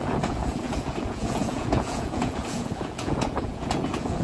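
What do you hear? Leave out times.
Narrow-gauge White Pass & Yukon Route passenger car rolling along the track: a steady rumble with the wheels clacking over the rail joints.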